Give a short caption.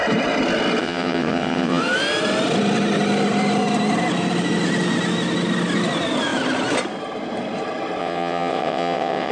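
Radio-controlled model trucks and a wheel loader driving over gravel.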